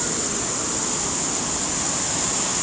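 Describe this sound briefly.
Steady rush of ocean surf breaking on a beach, with a few faint, short high calls in the distance.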